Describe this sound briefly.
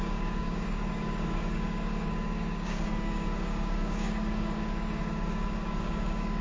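Kubota L2501 compact tractor's three-cylinder diesel engine running steadily while driving, heard from the operator's seat.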